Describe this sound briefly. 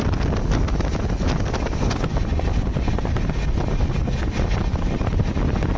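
Steady low rumble of a passenger train running at speed, heard from a window seat, with wind buffeting the microphone and many small clicks and rattles.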